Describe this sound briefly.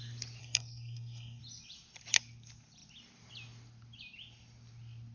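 Small birds chirping off and on over a steady low hum.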